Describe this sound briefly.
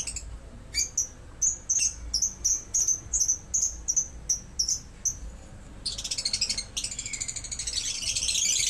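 Lovebirds chirping: runs of quick, high, repeated chirps.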